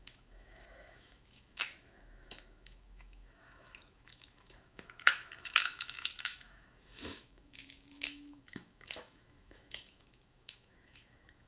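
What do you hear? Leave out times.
Cooked Dungeness crab shell being cracked and picked apart by hand: scattered clicks and crackles.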